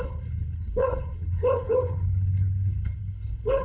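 A dog barking in the background, about five short barks spread across a few seconds, over a steady low hum.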